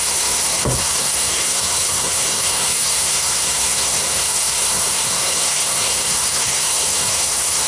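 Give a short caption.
Kitchen faucet running a steady stream into a stainless steel sink while hands are washed under it.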